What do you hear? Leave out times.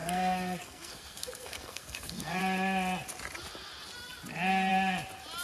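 Sheep in a moving flock bleating.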